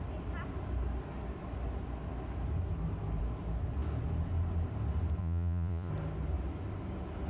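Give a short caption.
Outdoor street ambience: a steady low rumble of traffic with people's voices in the background and a few faint clicks.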